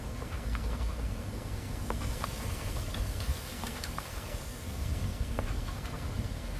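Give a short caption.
A coin scratching the coating off a paper scratch-off lottery ticket in short repeated strokes, with wind rumbling on the microphone.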